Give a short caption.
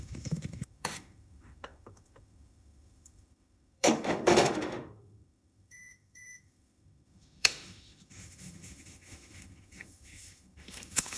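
Close-up handling sounds of making a foundation cushion.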